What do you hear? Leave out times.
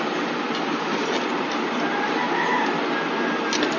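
Light clicks and taps as a rubber anode cap is pressed back onto a CRT picture tube with a screwdriver, over a steady background hiss.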